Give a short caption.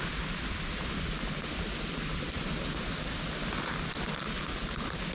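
Light rain pattering steadily in a wet forest.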